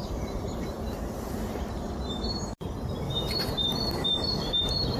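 Outdoor background noise, a steady low rumble, with a small bird calling in a series of short, high chirps over the last two seconds. The sound drops out for an instant about halfway through.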